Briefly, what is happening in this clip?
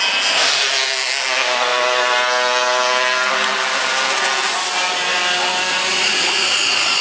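Racing kart engines running on the circuit, their pitch repeatedly rising and falling as the karts accelerate and ease off through the corners.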